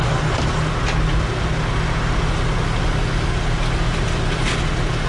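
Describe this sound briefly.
Car engine and road noise heard from inside the cabin.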